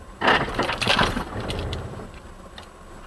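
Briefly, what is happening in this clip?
Low rumble of a moving car.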